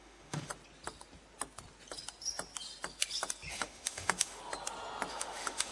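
Table tennis rally: the ball clicking sharply and irregularly as it is struck by the rackets and bounces on the table, in quick succession from about half a second in.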